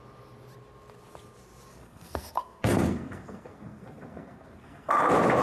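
A reactive-resin bowling ball is laid down on the lane with one sharp thud about halfway through. Roughly two seconds later it crashes into the pins, a loud clatter that holds briefly and then dies away.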